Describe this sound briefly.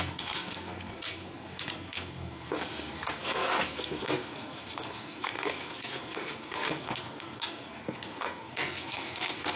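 Gloved hands handling the plastic case of an Asus GL502VT laptop on a wooden table.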